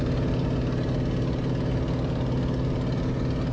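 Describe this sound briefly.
Aircraft piston engine heard from inside the cockpit.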